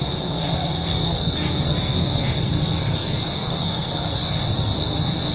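Steady high-pitched trilling of crickets in a faint woodland background, with a low hum underneath.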